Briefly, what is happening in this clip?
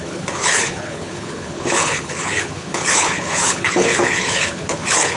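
A spoon stirring Maggi noodles in a steel pan, scraping against the pan in repeated short strokes.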